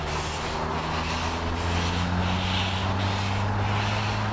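Industrial steam locomotive working a coal train, its chimney exhaust beating in slow, even chuffs, over a steady low drone.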